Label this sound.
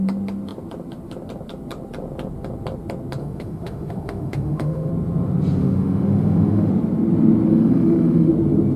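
hand tapping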